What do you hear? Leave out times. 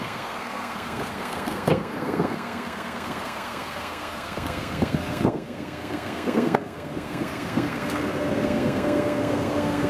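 A vehicle engine running steadily, with a few short knocks.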